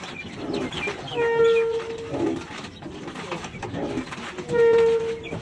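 Small birds chirping, with a loud, even, held note about a second long sounding twice.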